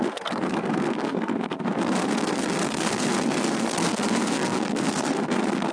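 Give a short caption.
Loud, steady wind rushing over the microphone of a camera held out of a moving vehicle, mixed with the vehicle's road noise.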